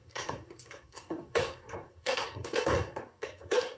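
Steel beaters of a hand mixer being pushed into their sockets and clinking against the mixer body and each other: a series of sharp clicks, the loudest near the end. The mixer is not yet running.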